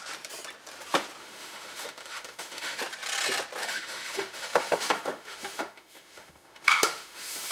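Foam packing inserts and a cardboard box being handled during unboxing: irregular rustling and scraping with scattered knocks, a sharp one about a second in and the loudest near the end.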